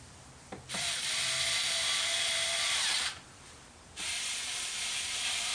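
Ryobi electric screwdriver running in two bursts of about two seconds each, with a short pause between, turning a screw in the plastic air filter cover of a Baja SC50 scooter.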